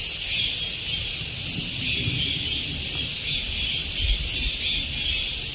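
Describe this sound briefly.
Steady, high-pitched chorus of summer insects shrilling.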